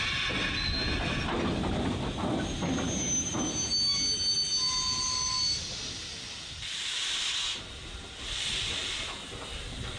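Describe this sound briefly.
Steam locomotive hissing steam.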